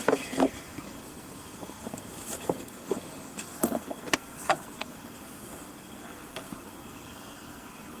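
A handful of sharp knocks and clicks from hands handling the open plastic hull and wiring of an RC boat, with the brushless motor not running, over a steady faint background noise.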